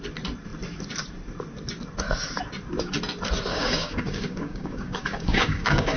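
Eating sounds: chewing and mouth smacks, with small clicks and taps throughout.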